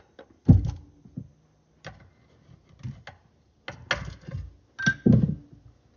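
Screwdriver prying and tapping at the tabs of a Can-Am Smart-Lock front differential's metal case, giving a series of irregular metal knocks and clanks as the case is worked loose and handled. The loudest knock comes about half a second in and rings briefly.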